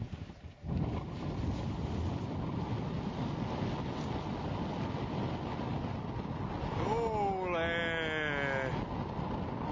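Wind buffeting a microphone whose windscreen is too small, a loud steady rumble from about half a second in. Near the end, a man's drawn-out voice glides down in pitch for about two seconds.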